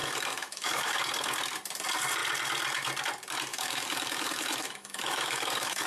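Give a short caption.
Wood lathe spinning a wet green cherry bowl blank at about 620 RPM while a 5/8-inch bowl gouge roughs it out. The cutting noise comes and goes with each pass.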